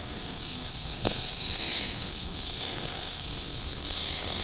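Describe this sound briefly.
Water poured steadily onto a freshly sown vegetable bed, a continuous hiss of water running onto the soil, so it soaks in to the seeds.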